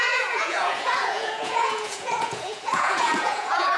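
Young children's voices chattering and calling out during play, with a few sharp knocks about three seconds in.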